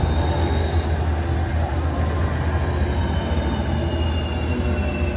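Steady low mechanical hum under a constant hiss of rain, with faint high tones that slowly fall in pitch.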